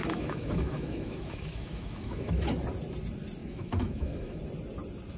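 A full aluminium beer can crushed under a car tyre on concrete: a crunch and burst about two and a half seconds in, then a sharp crack about four seconds in.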